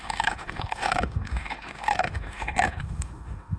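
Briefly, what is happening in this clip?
An American Staffordshire Terrier chewing raw meat.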